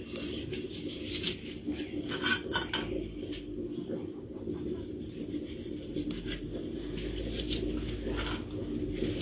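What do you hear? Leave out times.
A small kitchen knife slicing tomatoes held in the hand, with light clicks and taps of the blade and of pieces dropping into stainless steel bowls.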